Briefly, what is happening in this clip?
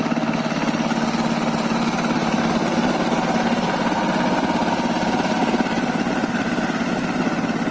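Mini power tiller's engine running steadily as the tiller's rotavator churns through flooded paddy mud, growing louder as the machine comes closer.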